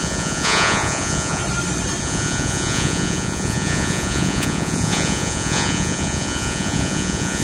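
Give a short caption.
Ribbon blender powder mixer running, its ribbon agitator turning through the powder in the trough: a steady mechanical hum and rumble.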